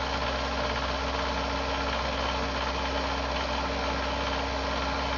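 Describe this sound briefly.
Perkins 4.108 four-cylinder diesel engine in an 825 Bobcat skid steer running steadily at idle. It is a worn, low-compression old engine that the owner says still runs, barely.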